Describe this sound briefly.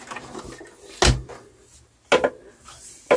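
Small screws being driven with a hand screwdriver into the side of a CD changer's faceplate and metal chassis: scattered light clicks and ticks.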